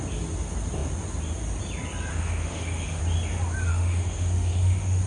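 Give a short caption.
Small birds chirping and twittering over and over.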